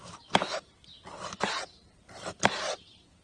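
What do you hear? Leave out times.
Kitchen knife slicing tomato and yellow pepper on a wooden cutting board.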